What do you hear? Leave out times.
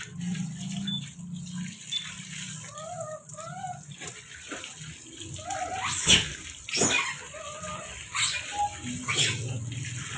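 Water running from a garden hose and splashing over a wet pet monkey and onto a concrete floor as it is bathed.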